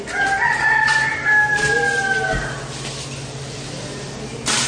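A rooster crowing: one long crow of about two seconds, its pitch sliding slowly down, over a steady low hum. A single sharp click comes near the end.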